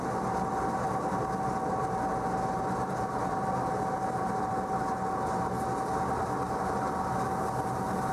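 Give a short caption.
Tractor-driven Wakely 1240 Mobile crimper running steadily while crimping maize and discharging it up its elevator: a constant mechanical rumble and rattle with a steady whine over it.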